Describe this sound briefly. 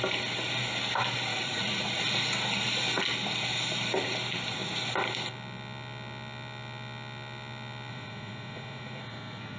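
A film clip's soundtrack played through the hall speakers: a steady hiss with irregular sharp clicks.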